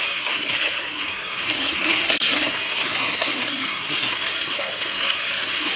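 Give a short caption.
Outdoor street ambience: a steady hiss with faint, intermittent bird calls.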